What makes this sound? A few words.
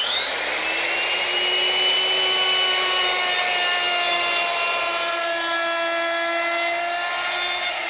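router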